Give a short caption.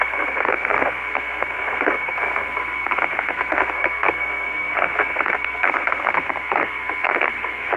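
Apollo 17 air-to-ground radio channel with nobody speaking: a steady, narrow-band static hiss with a constant high tone, broken by frequent irregular crackles and clicks.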